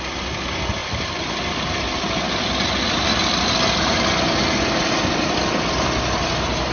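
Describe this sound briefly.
John Deere tractor running under load while pulling a Respiro R3 belt merger through windrowed hay, a steady engine hum mixed with the merger's working noise.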